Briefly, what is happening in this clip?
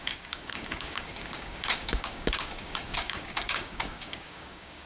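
Small metal clicks and taps from handling tooling at a stopped lathe's tool post.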